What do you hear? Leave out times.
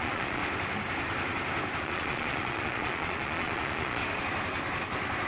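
Diesel-powered mobile rice mill running steadily under load, a dense, unbroken mechanical din of engine and milling machinery as grain passes through.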